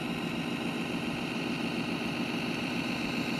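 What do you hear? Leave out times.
RC scale truck running over rough ground: a steady engine-like drone with a high drivetrain whine, growing steadily louder as it nears.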